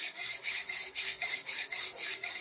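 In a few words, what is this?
hacksaw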